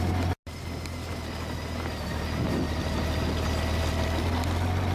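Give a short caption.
Motorcycle engine running steadily at low speed, heard from the bike itself with wind and road noise over a rough, potholed surface.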